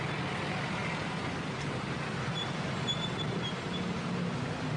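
Busy street traffic: motorcycle and car engines running steadily as vehicles pass close by.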